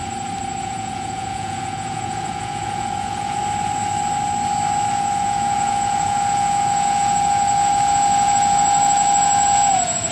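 Twin motors and propellers of a radio-controlled PBY Catalina flying-boat model taxiing on water, a steady whine that grows louder as it approaches. About nine and a half seconds in, the pitch drops a step as the motors slow.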